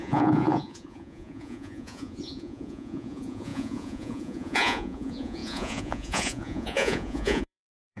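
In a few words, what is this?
wooden stool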